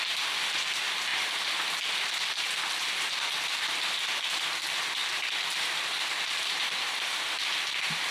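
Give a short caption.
Steady rain falling, with many individual drops ticking close by over an even hiss.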